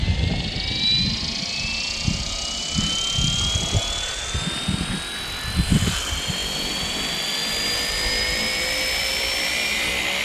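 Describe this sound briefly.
Fly Wing FW450 V2 RC helicopter's electric motor and rotor spooling up from rest on a 3S LiPo, a whine rising steadily in pitch.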